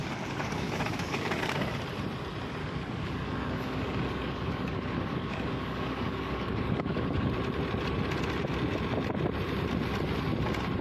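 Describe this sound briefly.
Wind buffeting the microphone on a moving two-wheeler, over the steady hum of its engine and passing road traffic.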